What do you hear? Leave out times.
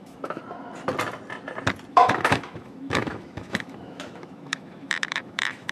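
Irregular clicks, knocks and light metallic clatter of hands handling small parts and the camera.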